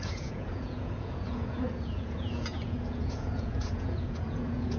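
A person eating stir-fried noodles with a fork: slurping and chewing, with light clinks of the fork on the plate. Birds chirp briefly a few times, over a steady low hum.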